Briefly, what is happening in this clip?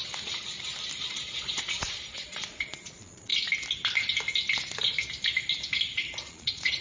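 Steady sizzle of oil heating in a wok, with a metal spatula scraping and tapping against the pan.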